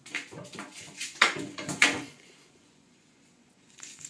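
Toy mouse rattling and skittering against a bathtub as a cat bats it about. The rattling and scraping comes in quick bursts, loudest about a second and a half and two seconds in, with another short flurry near the end.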